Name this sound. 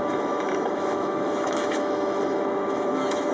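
tool clicks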